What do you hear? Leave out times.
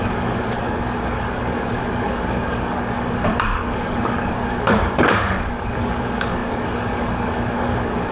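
Clicks and cracks of hand cutters clipping through a largemouth bass's spine bones near the skull.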